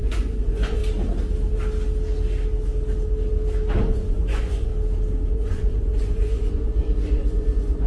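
Ferry engine running with a steady low hum and a held tone, heard from inside the passenger cabin, with scattered clicks and knocks and a louder thump about three and a half seconds in.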